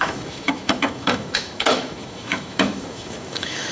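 Plastic push-pin clip being pried up and out with a trim tool: a string of short, sharp plastic clicks and snaps, the loudest a little before the middle.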